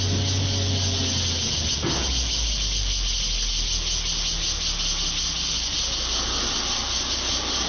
Sec., Zhonghua Rd., Luye Township - Cicadas and Traffic Sound
Cicadas sound, Birdsong, Traffic Sound, Small village, Near the recycling plant
Zoom H2n MS+ XY
Luye Township, Taitung County, Taiwan, 7 September 2014, 09:28